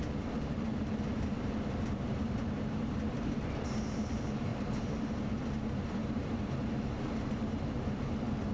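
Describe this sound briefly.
ČD class 842 diesel railcar heard from its cab while under way: a steady engine drone with wheel-on-rail rumble.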